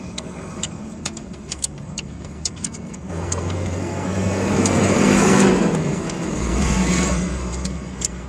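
Sharp metallic clicks and taps from a spanner working on the fittings of a truck's air brake chamber, scattered throughout. From about three seconds in, a motor vehicle's engine hum rises, is loudest around the middle and then eases off.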